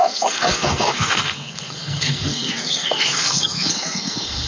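A bird calling: a quick run of short notes, then a few brief chirps about three seconds in. Under it, soft rustling and light knocks in the grass as a hooked tilapia is landed on the bank.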